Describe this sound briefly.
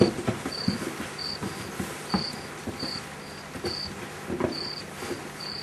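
A cricket chirping at night.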